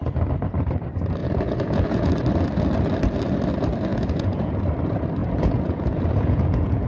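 Dense fireworks barrage: a continuous low rumble of bursts with many sharp crackles and pops over it.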